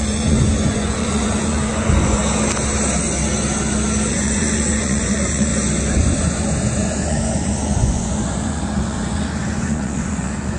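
Steady outdoor rushing noise, like traffic sound or wind, over a constant low hum; no single event stands out.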